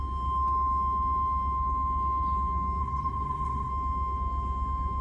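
1997 Chevrolet Suburban idling as it warms up: a steady low rumble in the cab, with a steady high-pitched tone held over it.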